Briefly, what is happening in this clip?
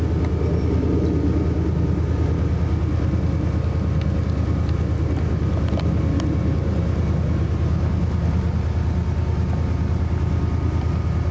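Diesel train engines running steadily at the platform: a loud, even low rumble with a steady hum above it.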